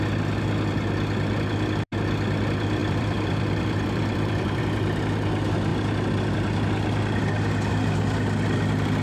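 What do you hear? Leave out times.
Eicher 380 tractor's diesel engine running steadily at idle.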